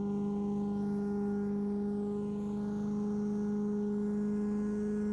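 Delux Tornado 4800 vacuum recovery system running with a steady, even hum, sucking up the last of the wash water through its hose and boom.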